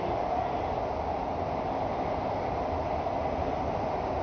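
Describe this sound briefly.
Cabin noise inside a CT251 metro train running along the line: a steady rumble of wheels on rail and traction hum with a constant mid-pitched rolling tone, unchanging throughout.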